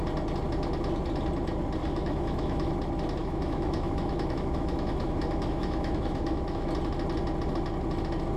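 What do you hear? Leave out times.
Hastings DEMU motor coach's English Electric four-cylinder diesel engine running under power, heard from inside the driving cab.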